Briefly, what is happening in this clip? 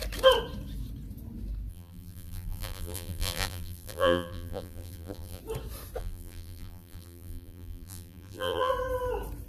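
Puppies at a shared food bowl giving short yelping calls.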